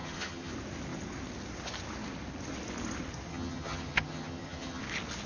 Po River, Calendasco (PC), Italy - walking into mud
light rain, dark sky at dusk, stading under trees, then walking on muddy terrain.
Calendasco, Province of Piacenza, Italy, October 2012